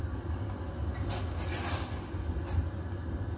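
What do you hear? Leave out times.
Raw prawns and mussels sliding out of a ceramic bowl into a pot of broth.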